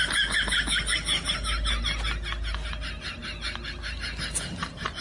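Puppy giving a rapid run of short, high squeaky cries, about six a second, slowly fading.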